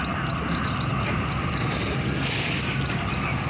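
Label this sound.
animal chirp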